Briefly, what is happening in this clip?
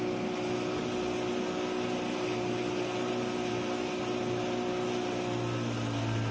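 Small speedboat's engine running steadily under way, with water rushing along the hull.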